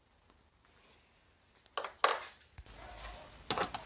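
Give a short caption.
Light metallic clicks and clinks of a machined steel tool-post base plate being handled against a metal lathe's cross slide.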